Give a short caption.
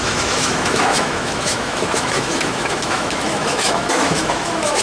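Scattered light clicks and knocks of handling at a busy food stall.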